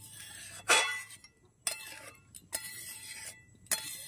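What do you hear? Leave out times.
Metal spatula scraping and clinking against the sides of a large metal kadai while stirring a simmering curry.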